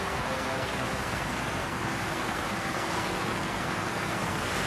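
Steady rushing of flowing water, an even hiss with no breaks, with faint sustained low tones beneath it.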